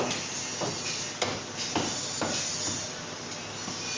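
Meat cleaver chopping a mutton leg on a wooden chopping block: about five sharp chops, roughly two a second, then a pause over the last second or two.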